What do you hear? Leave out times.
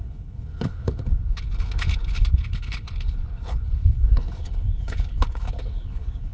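Small scrapes, rustles and clicks of hands handling fasteners and the battery cable under a car, over a low rumble.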